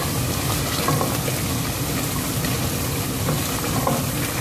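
Thick onion-and-tomato masala sizzling gently in an aluminium pot as it is fried on low heat until the oil separates, stirred with a wooden spatula. A couple of light scrapes or knocks of the spatula come about a second in and again near the end.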